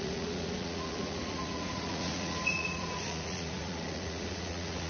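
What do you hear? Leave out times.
Steady drone and hum of running workshop machinery.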